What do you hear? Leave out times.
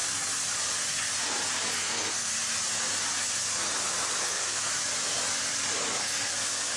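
Hot-water pressure washer jet blasting wooden deck boards and wet concrete: a loud, steady hiss of spray, with a steady machine hum underneath.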